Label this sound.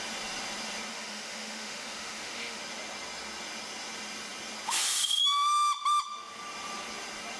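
steam locomotive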